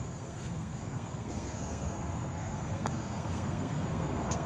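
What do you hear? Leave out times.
Outdoor ambience: a steady, high-pitched insect drone over a low wind rumble, with a few faint clicks.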